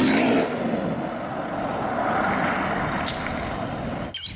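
A BMW Z4 sports car's engine running as the car drives. It is loudest in the first half second, settles into a steady rush, and cuts off suddenly near the end.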